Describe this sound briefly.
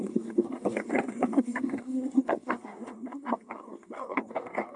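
Electric bicycle being ridden, heard as irregular rattling clicks and knocks, with a faint steady hum underneath at times.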